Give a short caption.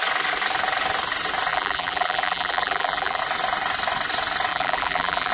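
Scroll saw running, its fine reciprocating blade cutting a curved line through 10 mm birch plywood with a steady, loud buzz.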